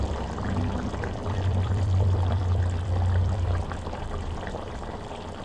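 Chicken adobo with potatoes simmering in a pan, the sauce bubbling with many small pops, over a low hum that fades about three and a half seconds in.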